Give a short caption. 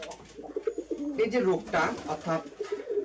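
Many domestic pigeons cooing at once, overlapping wavering calls that run without pause.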